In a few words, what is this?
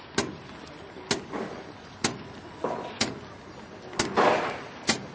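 kayak paddle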